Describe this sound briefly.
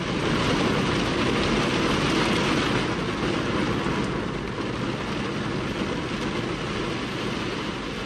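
Wind-driven rain on a car windscreen, heard from inside the car.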